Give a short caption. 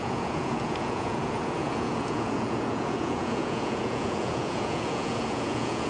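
Taiwan High Speed Rail 700T high-speed electric train running past along a station platform: a steady rumble and hiss of wheels and running gear.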